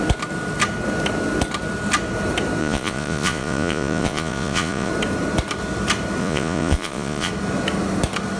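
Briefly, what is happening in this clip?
A carton folder-gluer line running, fitted with a hot-melt glue gun and a double-sided tape applicator.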